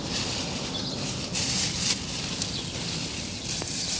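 Thin plastic carrier bag crinkling and rustling in the hands as it is worked open, in short bursts.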